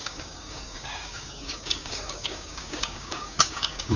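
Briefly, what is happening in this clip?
Eating sounds: noodles slurped from a bowl of broth.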